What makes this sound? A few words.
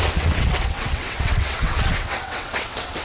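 wind noise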